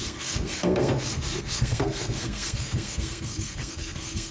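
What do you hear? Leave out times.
Gloved hand scrubbing the burnt-on crust off the bottom of a pot in a stainless steel sink, a steady rasping scrub broken now and then by short knocks.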